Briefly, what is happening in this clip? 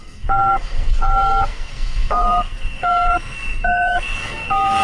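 Touch-tone telephone keypad being dialled.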